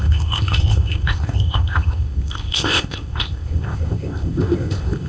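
A person eating instant noodles close to the microphone: slurping in a mouthful of noodles and chewing, with many wet mouth clicks and a louder slurp about two and a half seconds in.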